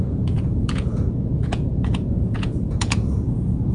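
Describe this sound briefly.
Typing on a computer keyboard.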